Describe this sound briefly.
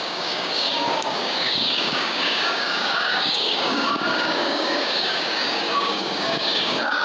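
Outdoor ambience heard through a rifle scope's built-in microphone: a steady hiss with many small birds chirping throughout, and a few faint clicks.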